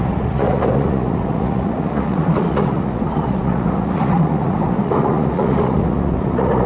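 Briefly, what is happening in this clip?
Steady low rumble of traffic on the bridge overhead, with a few short clicks and rustles as hands unhook a small sunfish.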